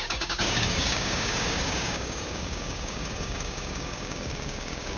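Homemade RC truck's geared electric drive motor running with a steady, buzzy mechanical noise as the truck drives. The sound changes abruptly about half a second in and again near two seconds, and there is a sharp click near the end.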